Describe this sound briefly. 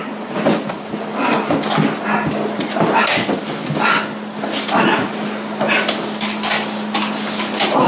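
A Belgian Malinois biting and head-shaking on a decoy's bite suit: irregular scuffles and knocks of the suit and the dog against the floor, together with the dog's own sounds, over a steady low hum.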